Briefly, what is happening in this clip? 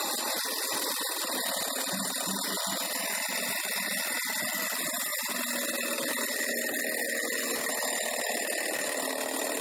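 Electric motor of a tennis ball collector running continuously, spinning the drum wheel that picks up the balls: a steady mechanical whine with several fixed high tones.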